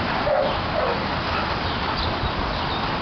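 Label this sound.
dog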